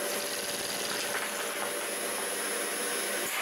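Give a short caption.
Powerful household vacuum cleaner running steadily, a loud rushing noise with a faint steady tone beneath it, its hose supplying suction to a Lego vacuum engine.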